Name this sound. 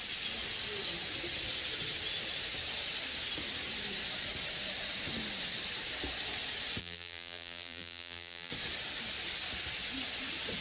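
hiss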